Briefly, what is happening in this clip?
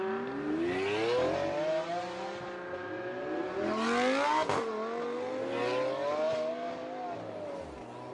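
High-performance car engines revving hard and accelerating past, their pitch climbing again and again and dropping back at each gear change, with a few sharp cracks from the exhaust.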